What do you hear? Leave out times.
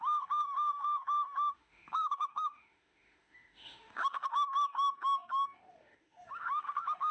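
Zebra dove (perkutut) cooing: repeated phrases of rapid, rolling staccato coos, separated by short pauses.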